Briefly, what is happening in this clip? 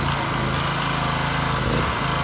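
Portable gasoline generator engine running steadily at constant speed while being warmed up.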